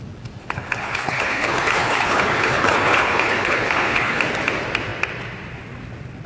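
Audience applauding. It starts about half a second in, swells, then dies away well before the end, with individual claps standing out.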